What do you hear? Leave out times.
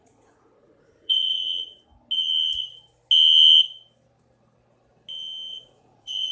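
Fire alarm sounding the three-beep temporal evacuation pattern.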